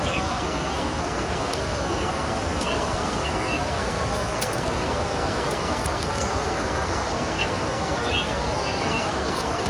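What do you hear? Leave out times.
Steady rush of river rapids, with short bird chirps scattered over it.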